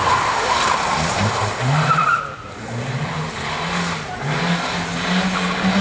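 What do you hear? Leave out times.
Suzuki hatchback's engine revved hard and lifted off again and again.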